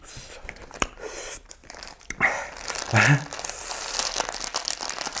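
Thin plastic bag crinkling as it is handled and squeezed open, starting a little over two seconds in, after a few scattered small clicks. A brief low voice sound is heard about three seconds in.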